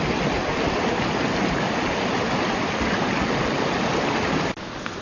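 Fast mountain stream rushing over rocks, a steady dense rush of water. It cuts off suddenly near the end, leaving a much quieter steady hiss.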